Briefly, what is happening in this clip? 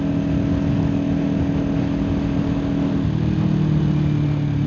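Kawasaki Ninja 400's parallel-twin engine running at steady highway cruising revs, with wind and road noise.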